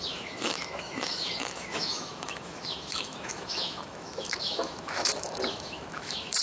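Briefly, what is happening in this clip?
A person biting and chewing crunchy food and crisp raw vegetables close to a clip-on microphone.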